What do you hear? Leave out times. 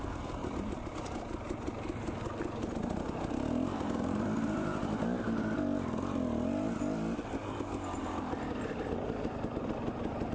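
Dirt bike engine running under way, its pitch rising and falling over and over as the throttle is opened and closed.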